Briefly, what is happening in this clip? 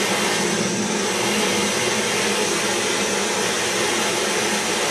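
Portable butane gas torch burning with a steady hiss, its flame heating the steel drum of a small traditional popcorn machine.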